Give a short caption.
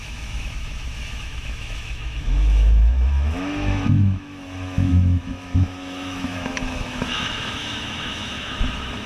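Jet ski engine running under way, with wind and water noise rushing past.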